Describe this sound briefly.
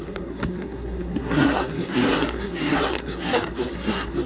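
Argo cornstarch chunks crushed under fingertips.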